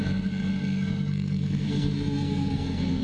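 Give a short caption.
Motorcycle engine running under way, heard from a camera mounted on the bike with wind noise. The engine note shifts in pitch through the bends.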